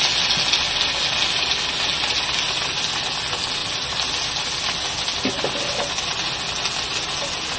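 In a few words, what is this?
frying food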